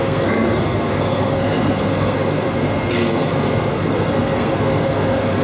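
Steady low rumble of a hall's background noise through the microphone system, with a faint steady hum and a couple of soft knocks about half a second in and midway.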